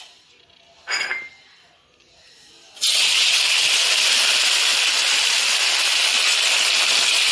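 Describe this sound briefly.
Pieces of katla fish sizzling in hot mustard oil in a wok.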